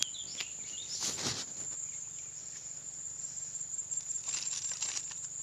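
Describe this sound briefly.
Outdoor ambience: a steady high insect drone, with a few short bird chirps.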